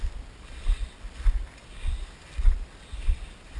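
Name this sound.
footsteps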